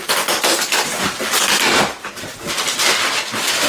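A large cardboard shipping box being opened by hand: a quick run of crackles and clicks in the first second, a longer ripping sound about halfway through, then rustling of the packaging.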